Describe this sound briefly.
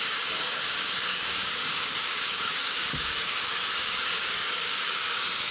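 Meat pieces frying in oil in a large wok, a steady sizzle.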